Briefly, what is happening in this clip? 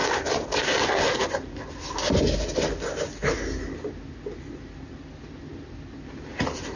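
Flat shoelaces rubbing and sliding through the eyelets and over the leather upper of an Air Jordan 1 Low as hands thread and pull them tight. Irregular rustling and small clicks, with a few dull bumps as the shoe is handled.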